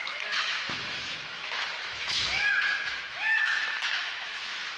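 Ice hockey play: sharp clacks of sticks and puck, the loudest about two seconds in, over the steady scrape of skates on the ice. Short shouts from players come between the clacks.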